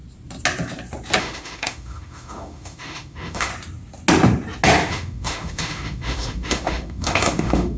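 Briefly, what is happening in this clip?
Hard plastic toy-castle pieces clicking and knocking as they are handled and snapped into place. The clicks come irregularly.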